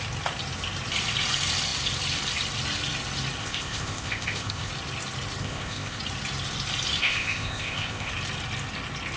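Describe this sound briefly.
Oil sizzling in a frying pan with pieces of tuna head in it.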